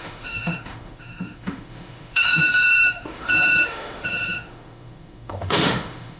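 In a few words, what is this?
phone alarm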